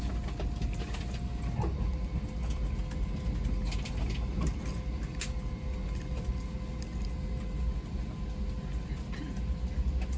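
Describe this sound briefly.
Amtrak Acela train running, heard inside a passenger car: a steady low rumble with faint whines that come and go and a few sharp clicks.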